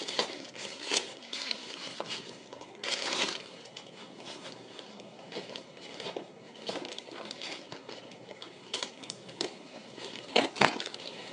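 Plastic courier mailer bags and taped packages crinkling and rustling as they are handled and cut open with scissors, with a longer tearing sound about three seconds in and a couple of sharp clicks near the end.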